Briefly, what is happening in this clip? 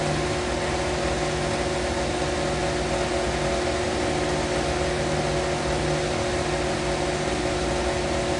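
Tilt-head stand mixer running at its lowest (stir) speed, mixing eggs into creamed butter and sugar: a steady, even motor hum.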